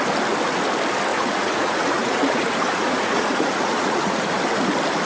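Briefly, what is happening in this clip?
Steady rushing of running water, an even noise that carries on without a break.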